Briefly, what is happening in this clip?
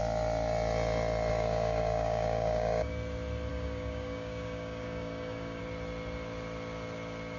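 Small portable air compressor running steadily, powering a cup spray gun for parking-line paint.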